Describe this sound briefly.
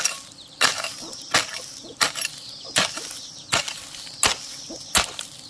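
A hoe blade chopping into dry, hard ground, each stroke a sharp strike.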